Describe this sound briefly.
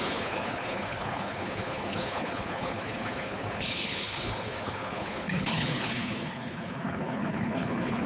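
CNC fully hydraulic die forging hammer working a hot workpiece.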